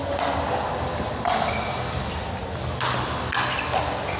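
Pickleball rally: paddles striking the ball in a series of about five sharp pops at irregular spacing, the loudest a little under three and a half seconds in.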